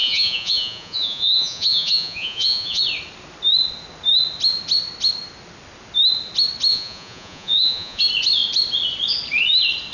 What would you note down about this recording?
cincia nel parco del roccolo (giugno 2003)